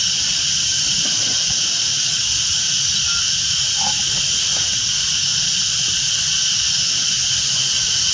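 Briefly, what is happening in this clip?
Dense, steady insect chorus, high-pitched and continuous.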